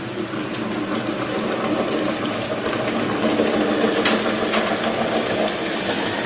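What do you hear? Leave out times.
Model trains running on an electric layout: a steady whir of small locomotive motors and wheels rolling over the track.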